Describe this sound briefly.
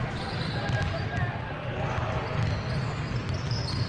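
Several basketballs bouncing on a hardwood court in a large, echoing gym, under indistinct chatter from players and spectators, with occasional short high squeaks.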